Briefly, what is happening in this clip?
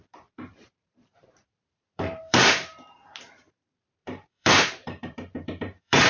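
Hammer blows on a hand impact driver working the screws of an aluminium motorcycle crankcase half.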